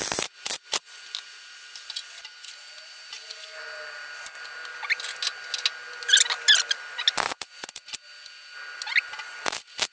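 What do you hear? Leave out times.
MIG welder tack- and stitch-welding a new steel front panel onto a Mk1 Volkswagen Golf GTI body: short bursts of welding arc.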